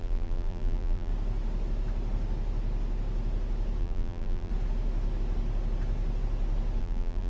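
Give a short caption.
Diesel engine of a KMB Alexander Dennis Enviro500 MMC double-decker bus idling steadily while the bus stands still, heard from inside the cabin as an even low hum and rumble.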